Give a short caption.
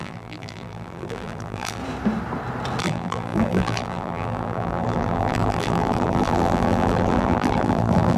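Scattered sharp metal clicks and clinks of hand work on an outboard motor.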